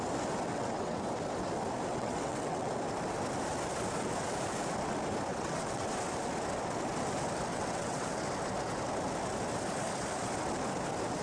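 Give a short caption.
Steady rush of wind and engine noise from an ultralight flying boat, an inflatable-hull trike with a caged pusher propeller, in level flight, heard from a camera mounted on the craft with wind on the microphone.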